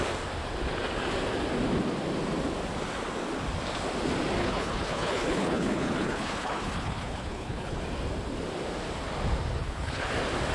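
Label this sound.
ocean waves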